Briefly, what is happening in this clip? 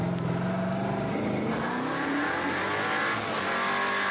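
Ford Mustang V8 at full throttle from a roll, heard from inside the cabin.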